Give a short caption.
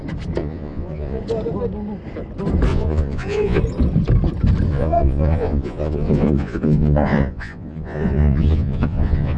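Indistinct voice sounds without clear words over the steady rumble of sea and boat noise. Scattered sharp knocks run throughout as the rod and reel are worked against a hooked fish.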